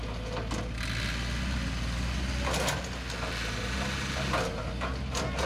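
CAT 312B tracked excavator's diesel engine running steadily while it loads soil into a small dump truck. Several clunks and thuds sound as the bucket works over the truck bed and soil drops in.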